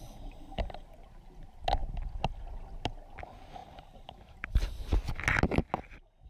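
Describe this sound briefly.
Scuba diver breathing underwater through a regulator: short hissing inhales alternate with low, rumbling gushes of exhaled bubbles, several times over.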